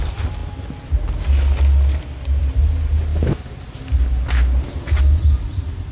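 Footsteps crackling through dry bamboo leaf litter, with a few sharp snaps, over a steady high insect hum and fluttering wind or handling rumble on the phone's microphone.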